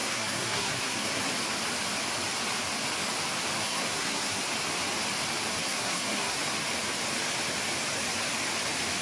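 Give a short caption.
Waterfall pouring into a plunge pool: a steady rush of falling water.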